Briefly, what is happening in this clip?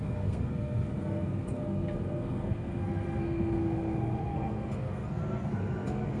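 Dubai Metro train in motion, heard from inside the car: a steady rumble of wheels on the rails.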